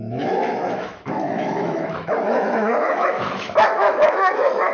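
German Shepherd barking and growling repeatedly, loud and almost without pause.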